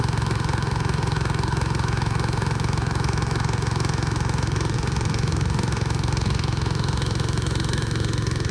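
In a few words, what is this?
engine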